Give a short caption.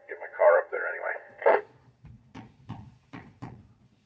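Ham operators' voices coming through the speaker of a Yaesu FT-991A transceiver on 2 m FM, thin and narrow-band, followed after a gap by a quick run of short clicks.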